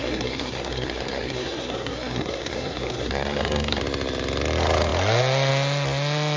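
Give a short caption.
Gas chainsaw cutting through a sycamore round at high revs.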